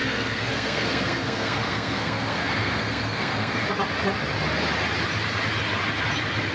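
Heavy diesel tanker trucks passing close by one after another: a steady, loud mix of low engine running and tyre and road noise.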